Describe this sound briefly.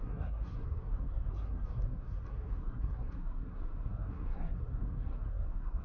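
Steady low rumble of road and engine noise inside a moving car's cabin, with scattered small clicks.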